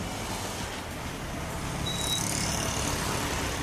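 Steady street traffic noise: motor vehicles running, a motorcycle among them close by, the sound swelling slightly in the second half.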